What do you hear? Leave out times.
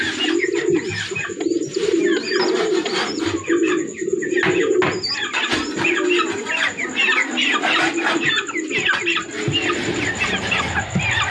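Domestic fancy pigeons (masakali and siraji) cooing continuously, with many short high chirps mixed in.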